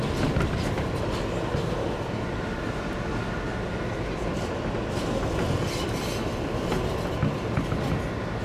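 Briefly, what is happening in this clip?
New York City subway car running along an elevated track, heard from inside the car: a steady rumble of wheels on rails, broken by scattered clicks and clacks.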